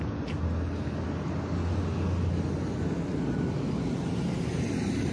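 Steady motor-vehicle noise: a low engine hum with road noise, continuous and unchanging.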